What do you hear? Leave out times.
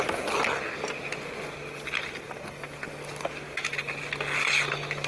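Hockey sticks clacking against each other and the asphalt in a scramble for the ball.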